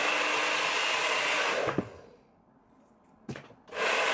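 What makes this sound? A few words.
hair dryer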